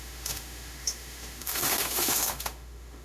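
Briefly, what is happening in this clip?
Cooking at a pot of simmering tteokbokki sauce: a steady low simmer with scattered light taps.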